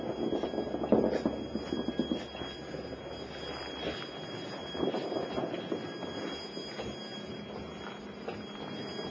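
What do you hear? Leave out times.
EV2 electric Jeep creeping through snow: a steady high whine over rumbling, crunching noise that swells a few times, with a few sharp knocks.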